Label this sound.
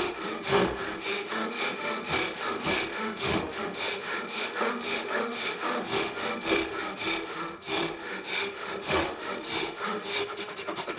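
handsaw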